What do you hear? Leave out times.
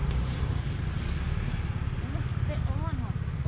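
A steady low engine rumble, growing somewhat louder in stretches, under indistinct voices talking in the background.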